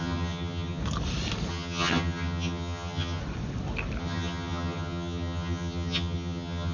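Chewing and eating sounds as fried catfish is pulled apart by hand, with scattered small clicks and one sharp click about two seconds in. A brief hummed voice sound comes right at the start.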